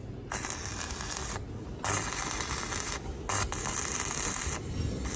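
Electric arc welding on a boat's exhaust pipe: the arc crackles and hisses in bursts of about a second, struck and broken about five times with short breaks between.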